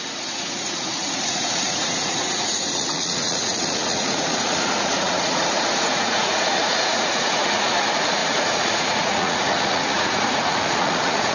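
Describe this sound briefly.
A train hauled by the steam locomotive BR Standard Class 7 70000 Britannia passing close by: a loud, steady rush of wheel-on-rail noise with some clickety-clack from the coaches.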